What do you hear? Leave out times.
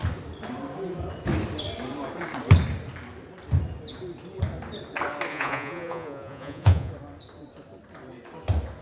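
Table tennis balls clicking off bats and tables in a sports hall, with rallies going on at more than one table, as sharp, irregular clicks. Voices and calls around the hall sound under and between them.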